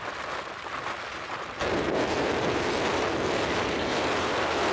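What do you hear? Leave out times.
Wind rushing over the microphone of a moving vehicle, mixed with road and traffic noise.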